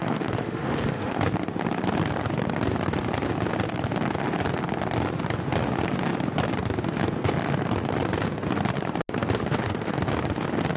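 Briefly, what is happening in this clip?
Fireworks display: a dense, continuous barrage of bangs and crackling with no pause between the bursts.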